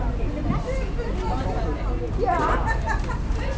weekly market - Köln, weekly market
friday market near "Apostelnkirche", may 30, 2008. - project: "hasenbrot - a private sound diary"